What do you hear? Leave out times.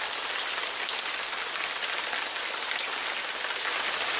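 Steady rain falling, an even hiss with an occasional sharp tick of a single drop landing close by.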